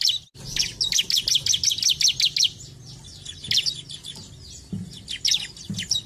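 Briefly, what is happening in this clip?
Bar-winged prinia (ciblek) singing.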